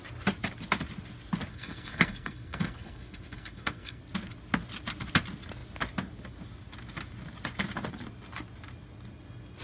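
Irregular light clicks and taps of German Shepherd puppies' claws and paws scrabbling on a hard plastic kiddie pool as they play. A low steady hum runs underneath.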